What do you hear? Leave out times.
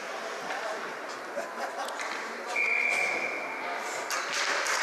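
Ice hockey play in an echoing indoor rink.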